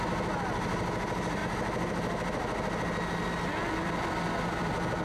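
Helicopter cabin noise in flight: a loud, steady drone of rotor and turbine engine with a constant low hum.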